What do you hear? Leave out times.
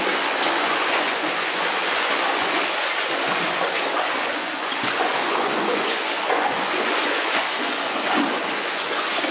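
Lake water lapping and splashing against rock inside a low, cramped sea cave, a dense wash of many small splashes and drips.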